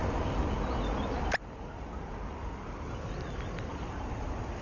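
Steady background noise with a heavy low rumble, broken by a sharp click a little under one and a half seconds in, after which the noise continues quieter.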